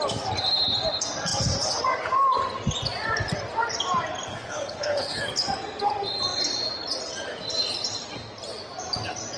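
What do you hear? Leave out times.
Youth basketball game on a hardwood court: a basketball being dribbled and bounced, sneakers squeaking on the floor, and players and spectators calling out, all echoing in a large gym.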